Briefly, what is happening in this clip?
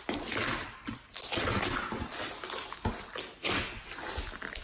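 Hands squeezing, stretching and folding a large mass of glossy slime mixed with foam beads: wet squelches and a rapid run of small clicks and pops in irregular bursts, with a few short pauses.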